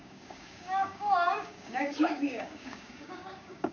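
A woman's voice speaking in short phrases with pauses, and a single sharp click near the end.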